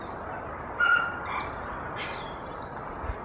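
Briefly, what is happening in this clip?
A few short animal calls.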